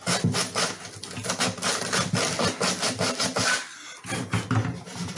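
Sandpaper rubbed over wood in quick back-and-forth strokes, a few a second, raising a little sawdust; the strokes pause briefly about three and a half seconds in, then start again.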